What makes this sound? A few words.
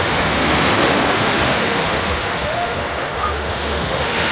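waves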